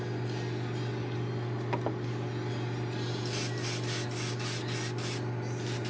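Airbrush air compressor running with a steady low hum. There is a single click about one and a half seconds in, and a run of short hissing bursts of air between about three and five seconds in.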